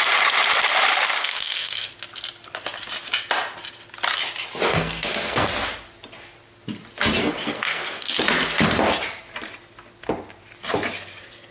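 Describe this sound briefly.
Cordless reciprocating saw running with a metal can strapped to its blade, shaking the can so that it rattles and clatters.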